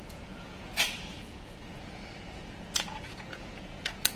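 A few sharp clicks and taps from hands handling an Ethernet cable and an IPTV set-top box: one about a second in, another near three seconds, and a quick pair near the end, over a steady low hum.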